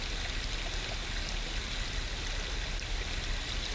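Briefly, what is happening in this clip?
A small stream running: a faint, steady babble of water.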